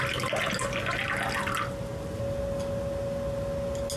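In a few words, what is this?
chopsticks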